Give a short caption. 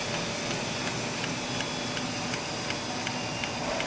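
A three-piece aerosol can-making line running at its Soudronic ABM 150 resistance welder. It makes a steady machine din with a few held tones and fast, dense ticking.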